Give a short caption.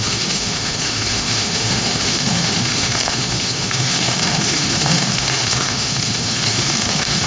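Water jets of a ground-level plaza fountain spraying up and splashing down onto wet paving.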